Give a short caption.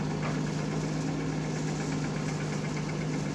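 Diesel engine of a JCB 3DX backhoe loader running steadily while the backhoe arm digs.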